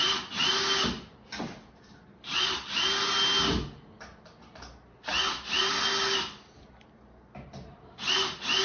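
Power drill driving screws into pre-drilled black melamine panels in about seven short runs, mostly in pairs with pauses between, each a steady motor whine lasting about a second. The screws are being started, not yet set all the way in.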